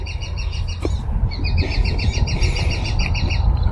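A bird chirping in a quick, even series of high notes, about ten a second, in two runs with a short break about a second in, over a low steady background rumble.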